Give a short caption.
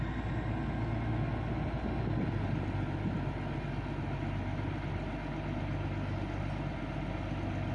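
Heavy diesel engines of a Caterpillar D6G crawler bulldozer and a Hitachi 200 excavator running steadily while the machines work in deep mud.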